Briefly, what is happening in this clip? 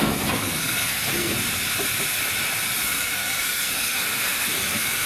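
Steam locomotive hissing steadily as steam escapes.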